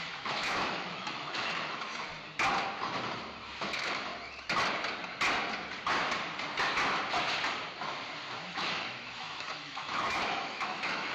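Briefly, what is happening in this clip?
Radio-controlled stock cars racing on a concrete track: a steady din of small motors and tyres, broken by frequent clattering thumps as the cars bash into each other and into the track barrier.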